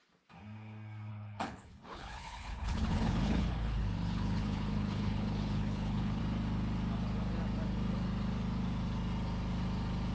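An engine starts about half a second in, picks up over the next two seconds, then runs loud and steady before cutting off suddenly near the end.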